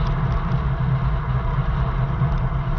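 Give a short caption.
Steady wind rush and road noise on the microphone of a handlebar-mounted camera on a road bicycle descending at speed.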